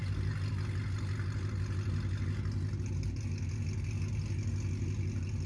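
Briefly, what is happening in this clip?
Sixth-generation Chevrolet Camaro V8 with long-tube headers starting up.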